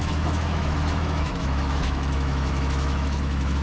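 Tractor engine running steadily while working the field with a disc harrow, a low drone whose pitch shifts slightly about one and a half seconds in.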